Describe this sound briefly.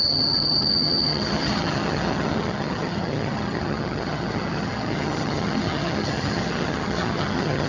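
A train rolling past, its steel wheels rumbling on the rails with steady clatter.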